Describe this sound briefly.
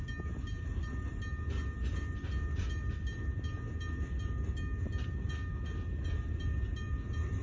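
Freight train's hopper cars rolling through a grade crossing with a steady heavy wheel rumble and clatter, while the crossing's US&S teardrop bell rings steadily.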